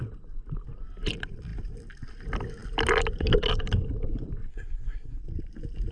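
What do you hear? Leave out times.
Underwater sound on a spearfisher's camera: water rushing and gurgling past the housing, with many short clicks and knocks and a few brief bubbly bursts.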